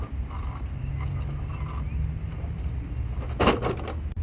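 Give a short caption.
A scale RC crawler tumbling off a wet wooden ramp.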